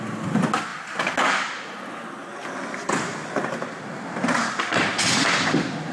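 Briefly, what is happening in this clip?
Skateboard wheels rolling on a concrete floor, broken by several sharp clacks of the board slapping down.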